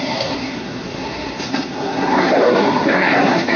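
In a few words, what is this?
puppy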